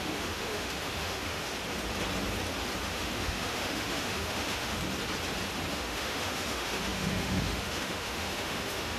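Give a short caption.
Steady rain falling on puddled ground.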